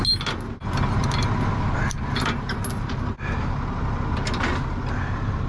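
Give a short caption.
Trailer safety chains and clevis hooks clinking and rattling as they are hooked to a truck's hitch, with a string of sharp metallic clicks over a steady idling engine.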